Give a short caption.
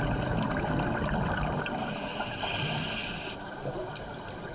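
Underwater ambient sound picked up by a dive camera.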